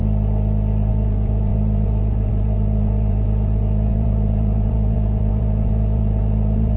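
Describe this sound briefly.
BMW M140i's 3.0-litre turbocharged straight-six idling steadily, heard at its tailpipes, with no revs.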